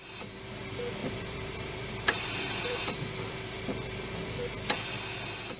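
Intensive-care room equipment sounds: a steady hum with a short, soft beep about every two seconds. Twice, a click is followed by a brief hiss of air.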